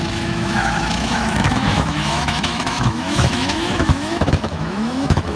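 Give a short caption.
BMW E46 drift car with a Toyota 2JZ inline-six engine revving up and down over and over while drifting, with sharp pops and bangs from its anti-lag system and the rear tyres squealing and skidding.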